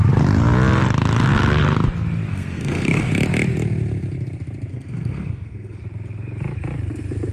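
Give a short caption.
Dirt bike engines revving.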